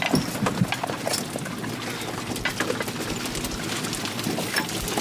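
Water splashing and dripping aboard a small fishing boat as a net is worked over a metal net hauler, with many scattered short knocks and clicks.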